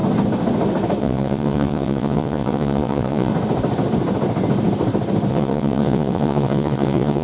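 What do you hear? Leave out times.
Passenger train running at speed, heard from inside the coach near its open door: a steady rumble of wheels on the rails and coach running noise that doesn't let up.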